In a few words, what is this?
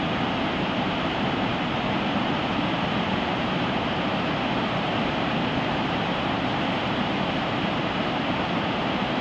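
river rapids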